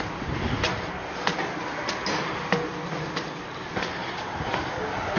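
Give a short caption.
Footsteps climbing a steel spiral staircase with diamond-plate treads: irregular sharp knocks of shoes on the metal steps over a steady background hiss.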